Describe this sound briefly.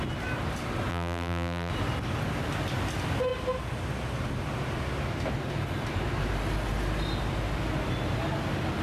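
Steady street traffic noise with car horns tooting.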